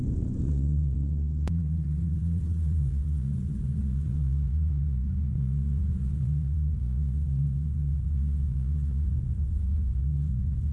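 70-horsepower outboard motor on a small open boat, speeding up about half a second in and then running steadily under way, with a sharp click and a small change in pitch about one and a half seconds in.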